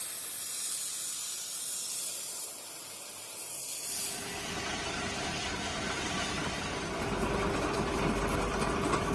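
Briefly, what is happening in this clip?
Gas torch hissing steadily as its flame heats the tip of a steel hydraulic-breaker chisel.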